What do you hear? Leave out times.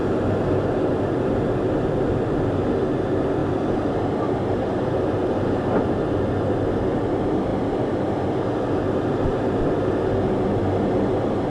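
Steady, loud rush of air over the canopy of an ASK-21 two-seat glider, heard from inside the cockpit in flight. The glider is unpowered, so the noise is airflow alone, with no engine.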